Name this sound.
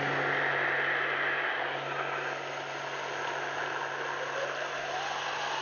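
pressure washer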